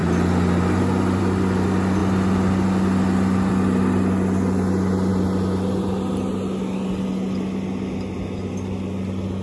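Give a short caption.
Diesel engine of a 2003 Fabtek forwarder loaded with hardwood logs, running steadily.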